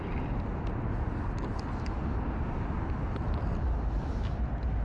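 Steady rush of road traffic from the adjacent roadway, with a few small clicks from handling the spinning rod, reel and line.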